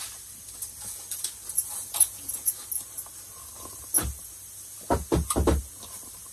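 Scattered small knocks and clicks of kitchen handling, with one dull thump a little under four and a half seconds in and a quick cluster of louder dull thumps about a second later.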